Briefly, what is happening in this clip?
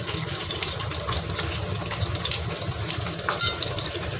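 Oil sizzling steadily around pan-fried milkfish, while metal tongs click now and then against the pan and plate.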